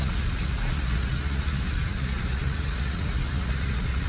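Semi-truck diesel engine idling: a steady low rumble heard from inside the cab.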